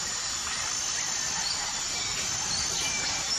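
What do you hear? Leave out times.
Insects calling.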